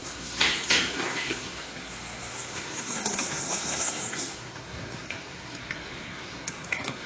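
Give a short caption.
Birds chirping in repeated bursts with a rooster crowing, over a low steady hum and the gurgling of an electric drip coffee maker brewing.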